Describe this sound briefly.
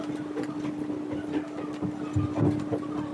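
Close-miked chewing and wet mouth clicks of a man eating roast chicken by hand, over a steady hum.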